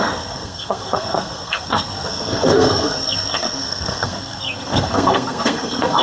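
Young chickens (pullets) on their roost giving short soft chirps and clucks, thickest near the end, among several small knocks and rustles.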